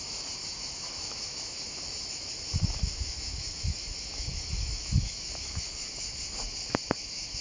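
Steady high-pitched chorus of insects chirring in summer parkland. A few low thumps on the microphone come between about two and a half and four and a half seconds in, and two sharp clicks follow near the end.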